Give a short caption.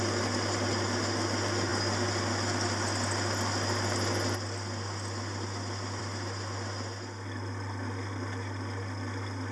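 Metal lathe running, with a twist drill fed into the centre of a spinning flywheel blank.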